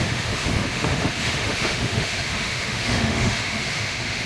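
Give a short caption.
A passenger train crossing a steel truss rail bridge overhead: a steady low rumble with irregular clattering, mixed with wind noise on the microphone.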